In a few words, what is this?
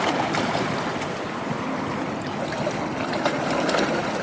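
water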